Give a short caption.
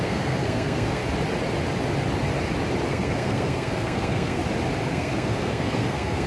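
Valley stream running steadily, an even rushing water noise.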